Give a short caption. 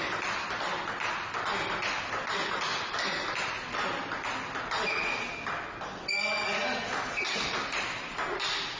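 Table tennis ball being hit back and forth in a fast drill.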